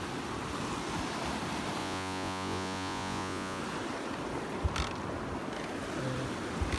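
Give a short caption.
Steady rush of a rocky stream's fast-flowing water, with a few short, sharp knocks.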